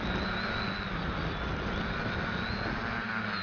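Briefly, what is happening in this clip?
Quadcopter's electric motors and propellers humming close to the camera mounted beneath it, the pitch rising and falling constantly as the throttle changes in flight.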